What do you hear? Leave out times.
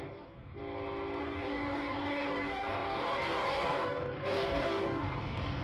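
BNSF freight locomotive's multi-note air horn sounding two long, long, short, long sequences: the standard grade-crossing warning.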